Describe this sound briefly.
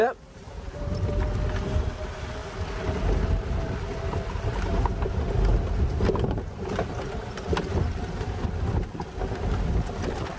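Wind buffeting the microphone on an open golf cart driving through rain.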